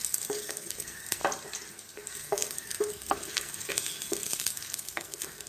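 Crushed garlic cloves, skins on, sizzling in hot oil in a steel pot, with a steady hiss throughout. A wooden spatula stirring them knocks and scrapes against the pot repeatedly, every half second or so.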